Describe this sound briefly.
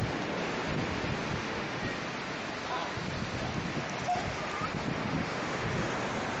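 Steady wash of wind and surf on an open beach, with soft irregular low bumps and a few faint, brief distant voices or chirps.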